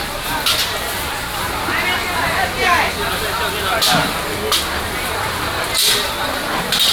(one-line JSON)
{"title": "Minsheng St., Hukou Township - Outdoor traditional market", "date": "2017-08-26 07:34:00", "description": "Outdoor traditional market, traffic sound, vendors peddling, Binaural recordings, Sony PCM D100+ Soundman OKM II", "latitude": "24.90", "longitude": "121.05", "altitude": "85", "timezone": "Asia/Taipei"}